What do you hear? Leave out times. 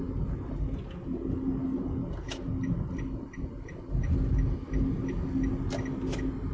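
Low road and engine rumble inside a moving car's cabin, with a steady hum.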